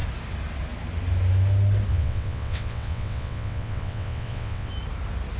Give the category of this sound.
Sound effects > Vehicles